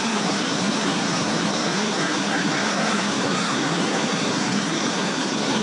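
Steady, even wash of sea water along the shore, with no distinct events.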